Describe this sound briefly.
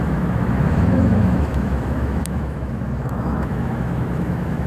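Steady low rumble of distant engines that swells and fades slowly.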